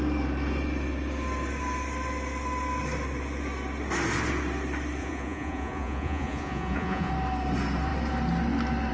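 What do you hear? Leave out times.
Bobcat skid-steer loader's engine running steadily while its grapple bucket scoops and dumps split firewood, with the wood clattering and knocking.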